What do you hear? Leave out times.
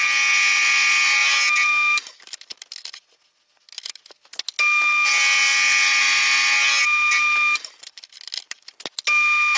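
End mill on a mill-drill taking a deep flat cut in cold-rolled steel round stock, a steady ringing whine.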